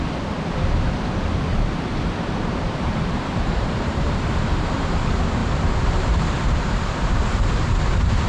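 Wind on the microphone: a steady rushing hiss with irregular low buffeting.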